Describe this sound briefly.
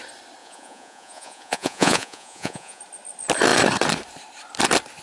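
Handling noise from a camera being set down and shifted about on a rough stone wall.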